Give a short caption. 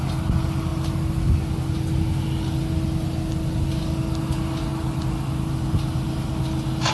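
Steady hum of an idling engine, holding one tone over a low rumble and growing slightly louder, with a few faint clicks.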